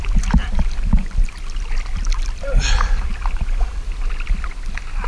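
Sea water lapping and sloshing around a camera riding at the surface, with a steady low rumble of waves and small scattered splashes.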